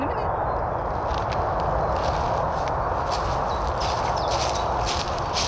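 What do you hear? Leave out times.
Crackling rustles over a steady background hiss, from handling and moving about on dry leaf litter.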